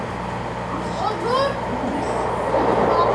Subway ride from station Hans-Böckler-Platz to station Venloer Str./Gürtel
Tram ride from station Eifelstrasse to station Rudolfplatz. Tram changes to subway after 2 station.
Recorded july 4th, 2008.
project: "hasenbrot - a private sound diary"
Cologne, Germany